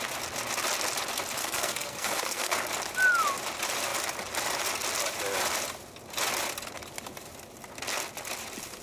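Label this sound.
wind and rain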